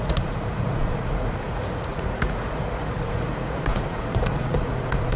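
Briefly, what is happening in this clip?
Computer keyboard being typed on: irregular keystroke clicks in two runs.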